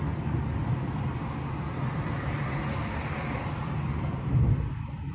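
A car driving slowly, heard from inside the cabin: a steady low engine and road rumble with tyre hiss that swells in the middle. There is a brief louder bump about four and a half seconds in, after which the hiss fades.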